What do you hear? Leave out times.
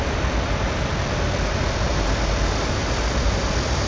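Steady city roar of distant traffic, a continuous low rumble with no single passing vehicle standing out.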